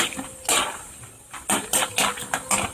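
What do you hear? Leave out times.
A ladle stirring peanuts deep-frying in oil in a metal kadai, clinking and scraping against the pan in irregular sharp knocks.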